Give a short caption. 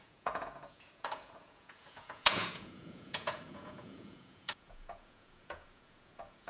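Enamel saucepan set on the metal pan support of a portable gas stove and the burner lit: a series of sharp clacks and clicks.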